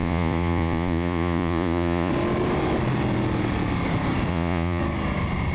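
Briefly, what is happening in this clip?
Sprint car's V8 engine heard on board at speed.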